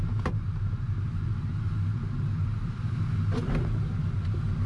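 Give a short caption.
Steady low rumble of airflow in an LS-4 glider's cockpit, air rushing past the canopy and buffeting the microphone in heavy turbulence.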